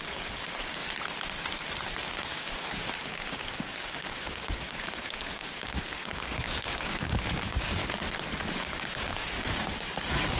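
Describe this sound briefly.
Steady rain falling, with many close, sharp raindrop ticks over an even hiss.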